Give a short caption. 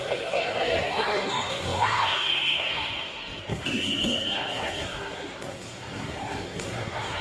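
Echoing gym hubbub: many players talking and calling out at once, with rubber dodgeballs bouncing on the hardwood floor now and then.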